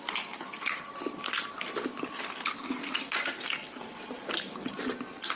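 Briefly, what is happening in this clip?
Close-up eating sounds.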